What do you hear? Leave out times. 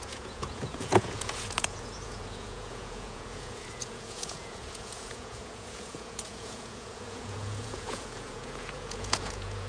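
Honeybees buzzing around an open hive, a steady hum.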